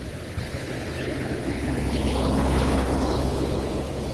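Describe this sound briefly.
Open-air meadow ambience: a steady hiss of background noise with faint, scattered bird chirps.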